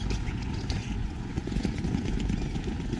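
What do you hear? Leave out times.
City street ambience: a steady rumble of traffic with scattered short taps of footsteps on cobblestones.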